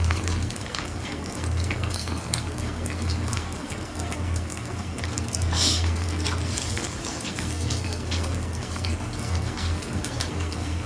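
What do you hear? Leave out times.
Kittens eating wet cat food from plastic bowls: faint, scattered wet chewing and lip-smacking clicks over a steady low hum.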